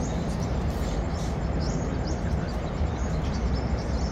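Small birds chirping in short, frequent calls over a steady low rumble of outdoor background noise.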